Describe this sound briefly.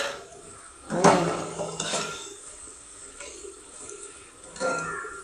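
A steel slotted ladle clatters and scrapes against a steel pot of frying oil, and fried banana chips tip out of it into a steel colander.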